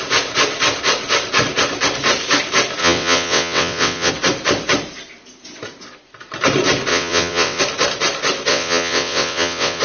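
Raw pumpkin being grated on a coarse hand grater: rhythmic rasping strokes, about four a second, in two runs with a pause of about a second and a half in the middle.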